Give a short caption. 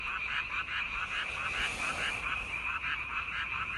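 Frog chorus: many frogs calling at once in a dense, rapid, steady trill.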